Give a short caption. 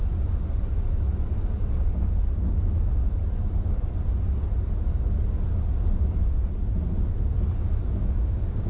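Intercity coach cruising on a highway: a steady low rumble of engine and road noise, heard from inside the cab.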